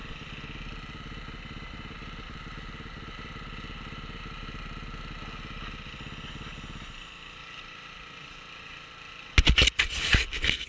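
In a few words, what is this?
dirt bike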